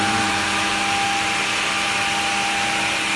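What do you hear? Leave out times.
Automatic edge banding machine running idle: a steady hiss of motors with a constant hum and a higher whine that briefly cuts out a few times.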